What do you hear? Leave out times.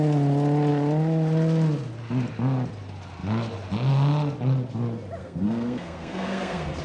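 Rally cars passing one after another on a special stage. Each engine revs hard, its pitch rising and falling through gear changes, and there are several separate passes with short lulls between.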